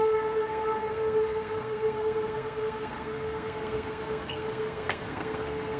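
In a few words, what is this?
warning siren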